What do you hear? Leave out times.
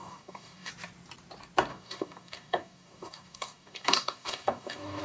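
Clicks and taps of small metal parts and tools being handled.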